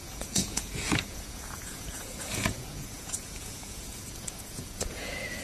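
A few sharp clicks and knocks, the loudest about half a second in, as a phone circuit board is seated and clamped in a metal PCB holder.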